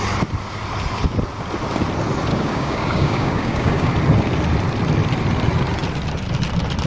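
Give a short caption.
Steady wind noise on the microphone.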